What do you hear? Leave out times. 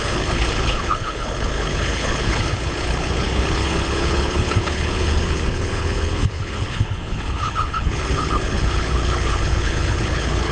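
Racing kart engine at full race speed heard from on board, its pitch rising in long glides down the straights and dropping back several times as the kart slows for corners, over heavy wind noise on the microphone.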